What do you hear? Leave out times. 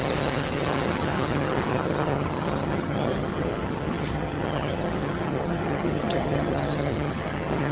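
Steady low outdoor rumble.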